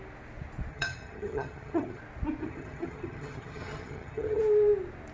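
A person's voice humming: a few short, soft hums, then one longer hum near the end that drops a little in pitch at its close. A sharp click comes about half a second in.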